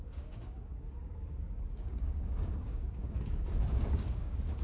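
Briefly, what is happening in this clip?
Inside an ADL Enviro 200 EV electric bus on the move.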